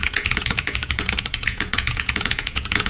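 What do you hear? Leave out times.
Fast typing on a KBDFans D65 gasket-mount 65% keyboard with stock, unlubed Durock T1 tactile switches, a polycarbonate plate, case foam and PBT keycaps: a dense, continuous clatter of keystrokes.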